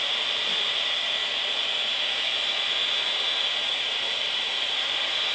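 Hand-held electric drill running steadily under load, driving the winch of a portable lift-assist frame to hoist a person off the floor in a sling. It cuts off suddenly at the end.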